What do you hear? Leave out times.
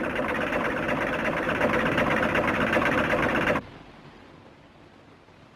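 Zeppelin airship engines droning, a low steady rumble.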